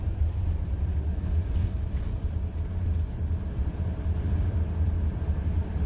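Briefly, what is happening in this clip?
Inside a 2001 Orion V transit bus under way: its Detroit Diesel Series 50 EGR four-cylinder diesel and Allison B500R6 automatic transmission drone with a heavy, steady low rumble under road noise.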